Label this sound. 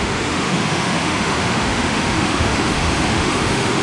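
dam waterfall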